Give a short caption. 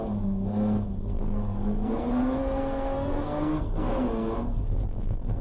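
BMW E30 320 rally car's engine, heard from inside the cabin at full stage pace. The revs climb and drop back again and again as it accelerates, shifts and slows for corners.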